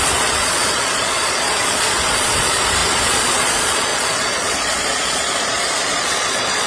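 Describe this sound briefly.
Electric drill spinning a buffing pad, running steadily with a high whine over a hiss.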